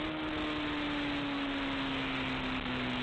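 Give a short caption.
Sport motorcycle engine running hard at high revs, heard from on the bike with heavy wind rush. The pitch sags and climbs slowly, and drops sharply and recovers a few times as gears are changed.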